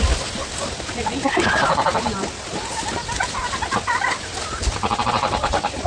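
Farm animals calling: several drawn-out, wavering calls of about half a second each, one about one and a half seconds in and three close together in the second half.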